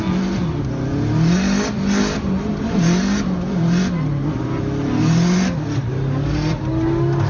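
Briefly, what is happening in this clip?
Drift car engine revving.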